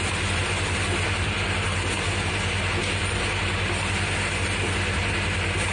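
Automatic twist-off cap assembly machine running steadily: a continuous low hum under an even mechanical noise.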